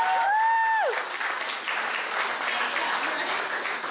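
Audience clapping and applauding, with one high, held cheering voice over it in the first second that falls away.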